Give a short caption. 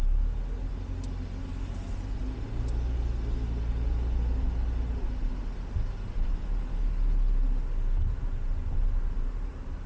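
Car driving on a wet road: a steady low rumble of engine and road noise.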